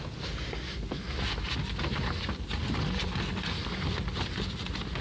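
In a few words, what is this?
paper folders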